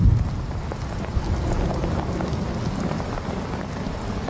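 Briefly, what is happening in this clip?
Heavy rain falling on broad leaves, with many separate drop hits.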